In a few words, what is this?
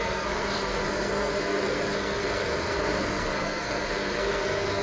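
hand mixer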